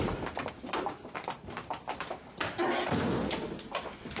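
Several people walking out of a small room, their footsteps clicking on a hard floor, with a door banging twice, just after the start and about two and a half seconds in.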